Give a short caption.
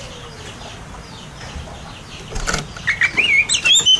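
Caged oriental magpie-robin (kacer) singing very loudly: long runs of rapid, varied whistles and chattering notes.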